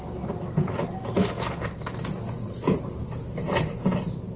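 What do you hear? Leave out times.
Steel pliers clicking and scraping on a wire splice and the plastic housing of an electric lunchbox heater as the wire to its heating element is crimped and twisted.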